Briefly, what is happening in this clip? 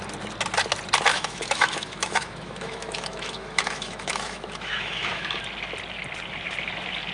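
Sharp clicks and knocks.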